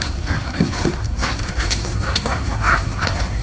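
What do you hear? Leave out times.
Dog panting during play, with scattered short rustles and taps.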